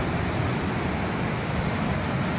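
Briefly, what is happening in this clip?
Floodwater torrent in a flash flood, making a loud, steady rush of water.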